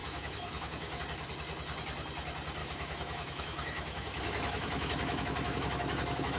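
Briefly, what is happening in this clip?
Diesel engine running steadily, driving a bandsaw as its blade cuts lengthwise through a log.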